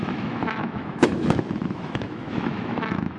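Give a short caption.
Dominator Star Charger 500-gram consumer fireworks cake firing its shots in sequence: many sharp bangs, irregularly spaced, over a continuous noisy din.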